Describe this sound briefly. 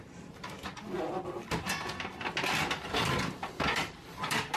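A desktop power supply unit being slid and lifted out of a steel computer case.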